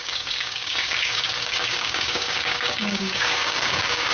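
Onion, green chillies and whole spices frying in hot oil for a tarka, a dense, steady crackle of small pops, stirred with a spatula.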